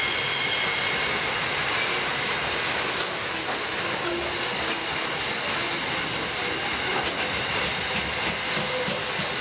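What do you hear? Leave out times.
Loaded grain hopper wagons rolling past, their wheels rumbling and clacking over the rail joints.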